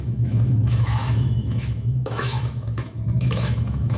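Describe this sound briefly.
A metal slotted ladle stirs vermicelli and jaggery in an electric rice cooker's metal inner pot, scraping and clinking against the pot many times in an uneven rhythm. A steady low hum runs underneath.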